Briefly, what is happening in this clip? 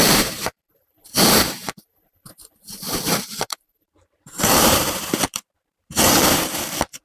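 Kinetic sand being cut with a blade.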